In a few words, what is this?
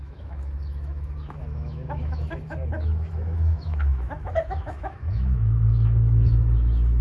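chicken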